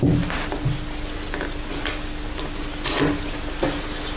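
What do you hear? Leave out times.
A steel square, a pencil and a small wooden piece being handled on a wooden workbench while marking out: a handful of light taps and knocks, scattered irregularly.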